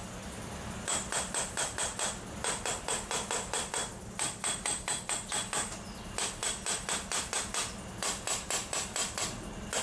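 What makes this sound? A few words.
hammer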